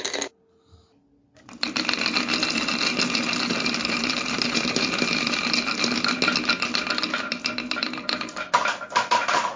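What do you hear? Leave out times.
Glass marbles rolling and clattering down a wooden marble run and into plastic toy trucks: a dense rattle of rapid clicks over a rolling hum.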